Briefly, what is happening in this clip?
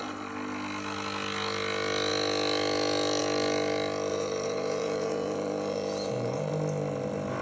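Breville Barista Express (BES870) vibratory pump running a double shot against a portafilter pressure-gauge tester: a steady hum with irregular low sputters.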